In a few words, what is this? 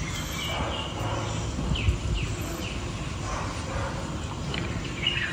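ambience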